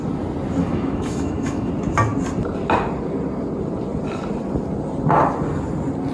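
A silicone spatula folding whipped cream into a thick cream mixture in a glass bowl, with soft scraping and three sharp knocks of kitchenware, the loudest about five seconds in.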